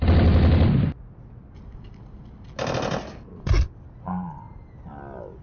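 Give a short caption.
Film gunfire.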